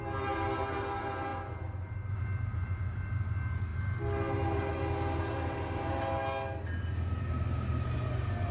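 BNSF diesel freight locomotive blowing its air horn for a grade crossing: two long blasts, each a chord of several tones, the second longer. Between and after them the locomotive's diesel engine rumbles and the train rolls past.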